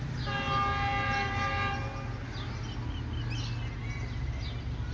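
Locomotive horn of a Pakistan Railways train sounding one steady, held blast of about two seconds, starting about half a second in. Birds chirp and a low rumble runs beneath.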